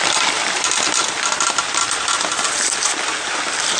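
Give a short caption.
A steady patter and rustle of small dry food pellets, with many light clicks scattered through it.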